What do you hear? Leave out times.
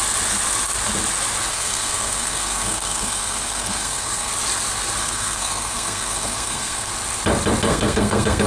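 Diced onions and tomatoes frying in oil in a nonstick pan, a steady sizzle as they are stirred with a wooden spatula.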